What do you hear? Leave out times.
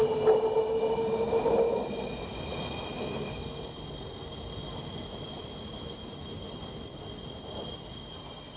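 Pratt & Whitney F119 turbofan engines of taxiing F-22A Raptors, running at low taxi power with a steady high whine.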